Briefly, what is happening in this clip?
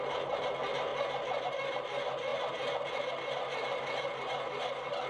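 Milling machine driving a tapping-size twist drill through what is left of a broken M16 stud's threads in a housing.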